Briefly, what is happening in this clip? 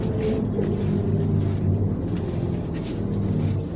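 MAZ 103.486 city bus running on the road, heard from inside the passenger cabin: a steady low engine and drivetrain drone.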